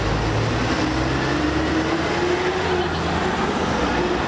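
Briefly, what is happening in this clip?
Busy city street traffic: the engine of a heavy vehicle, such as a bus or lorry, running close by over a steady rumble.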